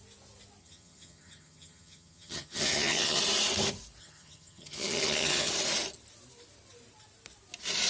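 A metal-cased voltage stabilizer being shifted and turned on a carpet-covered tabletop: two scraping rubs of about a second each, a shorter one near the end, and a sharp click just before the end, after a faint steady hum.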